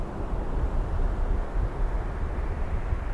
Taitung City, Taiwan - Sound of the waves
At the beach, Sound of the waves, Zoom H6 M/S, Rode NT4
Taitung City, Taitung County, Taiwan